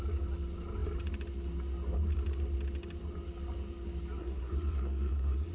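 Twin Yamaha 350 hp four-stroke V8 outboard engines running under way, a steady drone over a heavy low rumble.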